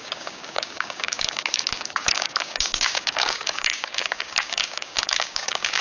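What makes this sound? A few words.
plastic bag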